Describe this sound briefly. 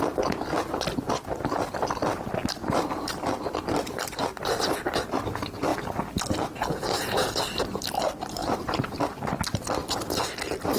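Close-miked ASMR eating: continuous rapid, wet chewing and crunching of spicy ramyun noodles and napa cabbage kimchi.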